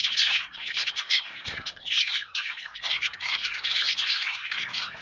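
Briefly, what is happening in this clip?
A group of show budgerigars chattering together: a continuous, dense stream of rapid high chirps and warbles from several birds at once.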